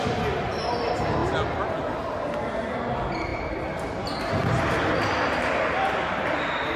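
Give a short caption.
A basketball bouncing on a hardwood gym floor during live play, with players' and spectators' voices echoing through the large hall.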